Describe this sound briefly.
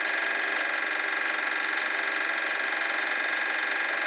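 Super 8 film projector running, a steady mechanical whirr from its motor and film transport that holds an even level throughout.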